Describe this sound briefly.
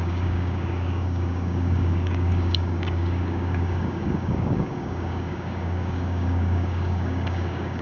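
Steady low drone of an idling engine.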